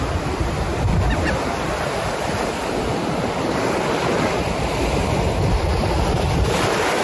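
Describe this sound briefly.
Ocean surf breaking and washing in the shallows: a continuous rush of foam with three louder wave crashes. Wind buffets the microphone with a low rumble.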